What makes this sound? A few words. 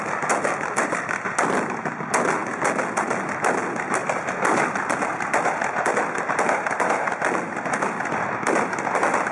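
blunderbuss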